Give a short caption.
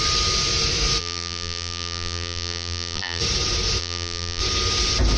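Ideal 24 boiler giving a steady high-pitched whistle over a steady hiss while hot water is being drawn.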